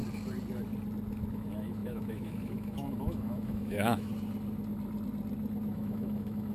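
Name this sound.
boat engine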